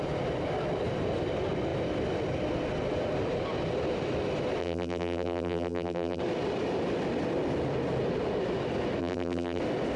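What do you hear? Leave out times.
Container wagons of a freight train rolling past, a loud, steady rumble of wheels on the rails.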